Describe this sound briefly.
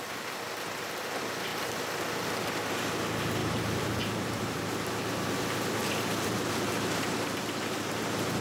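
Heavy cyclone rain pouring onto wet asphalt, with strong gusting wind making the rushing swell and ease.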